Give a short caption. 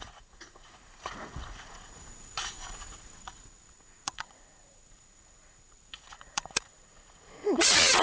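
Rustling and sharp clicks of a phone or camera being handled right against the microphone.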